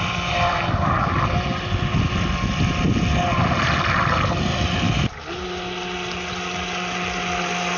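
A ProBoat Miss GEICO 17-inch RC catamaran's 380 brushed electric motor whining steadily as the boat runs on the water. Wind rumbles on the microphone for the first half, then drops away. Near the end the whine dips in pitch and climbs straight back.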